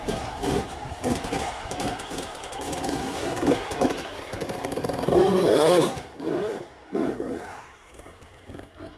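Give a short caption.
Enduro dirt bike engine running with repeated throttle blips.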